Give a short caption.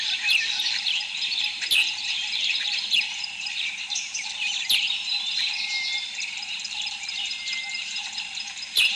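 A dense chorus of many small birds chirping and twittering.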